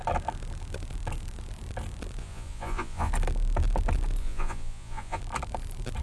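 A Phillips screwdriver being turned by hand to drive screws into the plastic steering column shroud, with scattered small clicks and taps of the tool and plastic trim. A duller low rumble of handling comes in about two and a half seconds in and fades after a couple of seconds.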